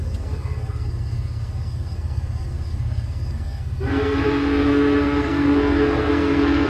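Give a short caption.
Distant steam whistle of Union Pacific Big Boy 4014 on approach: a brief toot.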